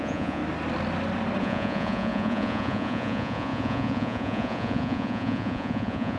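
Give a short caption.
Ten-wheel dump truck's diesel engine running and revving, its pitch rising and falling as the truck pulls away.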